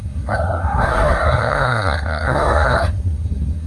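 Small dog whining: one long, wavering, high-pitched whine that starts about half a second in and stops about three seconds in, over the steady low rumble of a moving car's cabin.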